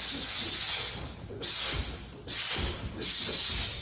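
A martial artist shadow-boxing a punch-and-kick combination, letting out a quick run of sharp hissing breaths through the teeth, about six in four seconds, one with each strike. Bare feet give low dull thuds on the training mat a few times in the middle.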